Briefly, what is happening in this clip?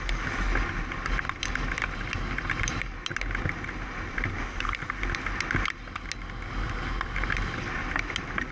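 Motorcycle riding on a wet road: the engine and tyre-on-wet-tarmac noise run steadily, broken by frequent sharp clicks and rattles.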